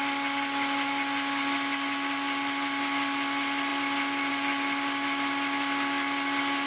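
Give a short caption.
A belt-driven tool post grinder, its Dremel-type rotary tool spinning a small grinding point in the mini lathe's chuck jaws, runs at speed with a steady whine and a high grinding hiss.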